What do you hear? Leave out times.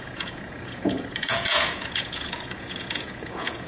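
Small metal hardware clicking and clinking as nuts, washers and wire lugs are fitted by hand onto a battery charger's rectifier plate studs. The clicks are scattered and irregular.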